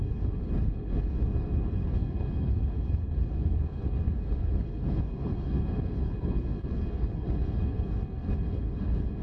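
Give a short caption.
Airbus A319 cabin noise during the climb after takeoff: a steady low rumble of engine and airflow, with a few steady whining tones over it.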